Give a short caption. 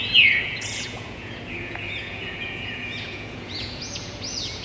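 Small birds chirping.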